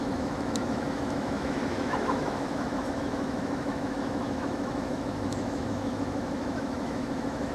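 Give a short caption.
Road traffic at a level crossing.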